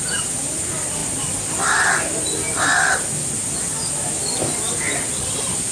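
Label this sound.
bird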